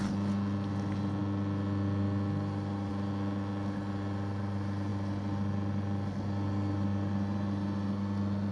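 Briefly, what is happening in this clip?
Electric mochi-making machine's motor running with a steady hum as its paddle turns and kneads steamed glutinous rice into mochi.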